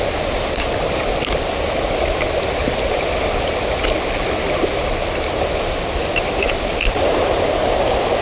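Knife point working at a rock bass's head, likely spiking the brain: a few faint sharp clicks in two short clusters. A faint steady high hum runs underneath.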